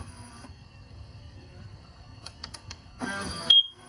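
A few light clicks, then the power frunk latch kit's electric latch motor runs for about half a second, ending in a short, sharp high-pitched chirp. The motor pulls the latch into the latched position, which the installer finds wrong for this first test.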